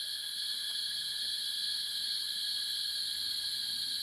華龍巷, 五城村Nantou County - Cicadas and Bird sounds
Cicadas cry, Bird sounds
Zoom H2n MS+XY